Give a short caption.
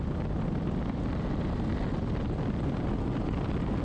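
Motorcycle engine pulling away and accelerating.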